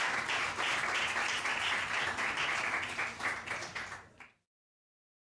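Audience applauding, dense clapping that thins out and fades, then cuts off completely about four and a half seconds in.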